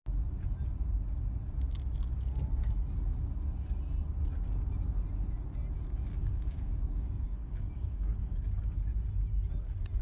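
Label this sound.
car interior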